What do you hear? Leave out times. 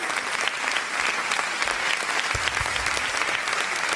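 Theatre audience applauding.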